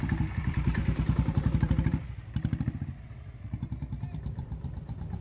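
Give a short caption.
Diesel-engined 1996 Royal Enfield Bullet with an Indori silencer, running as it pulls away and rides off, a steady fast train of exhaust beats.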